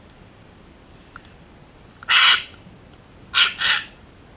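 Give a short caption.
Sulphur-crested cockatoos screeching.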